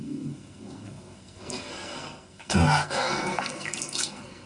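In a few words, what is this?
straight razor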